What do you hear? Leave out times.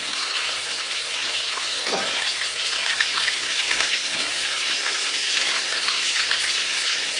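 Chicken kebab patties shallow-frying in hot oil in a frying pan: a steady sizzle.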